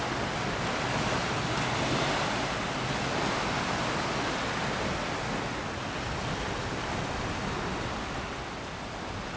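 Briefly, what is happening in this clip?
Outdoor wind and river-water rush on the microphone.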